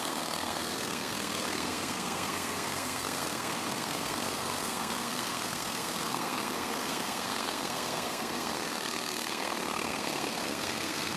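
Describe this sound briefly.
A pack of clone-engine racing karts lapping a dirt oval. Their small single-cylinder four-stroke engines make a steady buzz, and the pitch rises and falls as karts pass and work through the turns.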